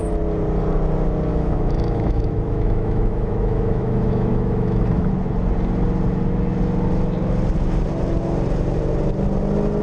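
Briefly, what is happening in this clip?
Chevrolet Corvette's V8 heard from inside the cabin under hard acceleration, rising in pitch in long sweeps with steady road and wind noise underneath.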